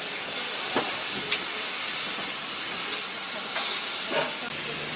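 GWR 57xx pannier tank steam locomotive standing in steam with a steady hiss of escaping steam, which starts abruptly. A few light knocks and clanks come about one, one and a half and four seconds in.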